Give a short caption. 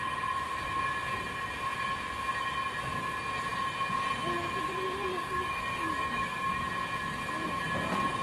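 Riding in a cable-hauled funicular car: a steady high whine with the running noise of wheels on rails and the cable over its track rollers.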